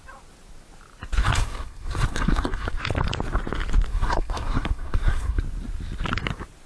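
Close, irregular crunching and knocking of an action camera being handled and shifted in snow. It starts about a second in, with one sharper knock partway through, and dies away shortly before the end.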